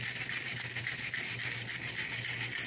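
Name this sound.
cocktail shaker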